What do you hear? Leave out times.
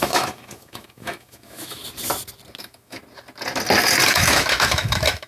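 Handling noise from a phone camera being moved about close to the microphone: rubbing and scraping against clothing and skin, with scattered clicks and knocks.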